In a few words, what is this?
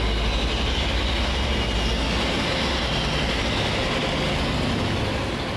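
background noise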